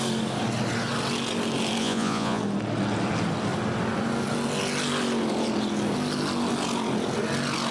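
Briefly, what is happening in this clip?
A field of street stock race cars running hard through a turn, passing close one after another. The engines drone continuously, with a falling pitch sweep each time a car goes past.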